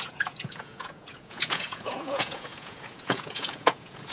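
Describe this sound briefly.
Water splashing and dripping in an ice-fishing hole as a lake trout is handled and landed by hand, in irregular splashes and sharp drips.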